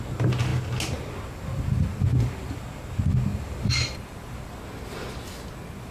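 Handling noise from assembling small wooden and metal parts on a wooden workbench: a few scattered knocks and clicks, the sharpest about four seconds in.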